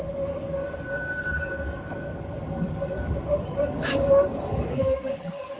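Hong Kong Light Rail Phase 1 light rail vehicles passing close by on curved track, running with a steady whine over a low rumble. A single sharp clack comes about three and a half seconds in as the wheels cross the track junction.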